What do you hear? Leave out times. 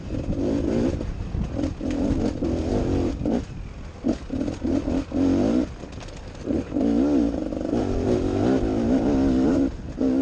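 Enduro dirt bike engine ridden hard over a rough forest trail.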